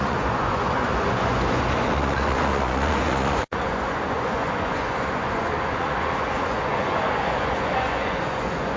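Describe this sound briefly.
Outdoor city background.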